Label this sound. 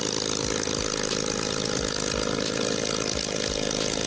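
aircraft engine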